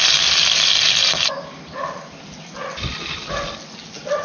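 Panko-crumbed squid rings frying in hot oil in a pan, a loud steady sizzle that cuts off abruptly about one and a half seconds in. After that, a few faint short sounds.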